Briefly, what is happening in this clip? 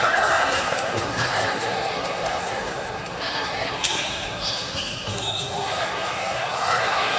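Handball game sound: the ball bouncing on the wooden court floor amid shouting from players and courtside supporters.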